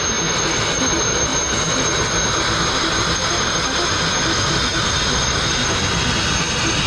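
Sandblasting nozzle running steadily: a loud, even hiss of compressed air and abrasive grit blasting old paint, rust and growth off a narrowboat's steel hull down to bare metal.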